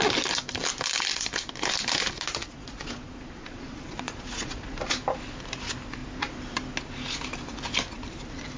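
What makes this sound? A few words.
foil wrapper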